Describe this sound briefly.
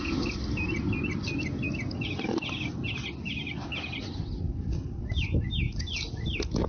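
A small bird calling again and again in quick chirping trills.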